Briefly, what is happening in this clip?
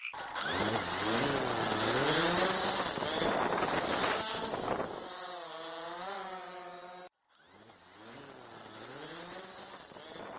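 Frogs croaking in a steady chorus.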